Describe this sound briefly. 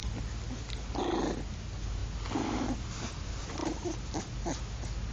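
Two puppies play-fighting with short growls.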